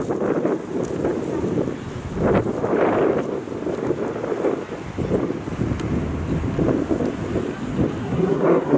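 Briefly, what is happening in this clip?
Wind buffeting the microphone of a handheld camera carried outdoors, in irregular gusts.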